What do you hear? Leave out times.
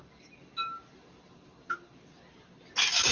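Wire spider strainer clinking against a glass bowl of ice water as peas are scooped out among the ice cubes: two light ringing clinks.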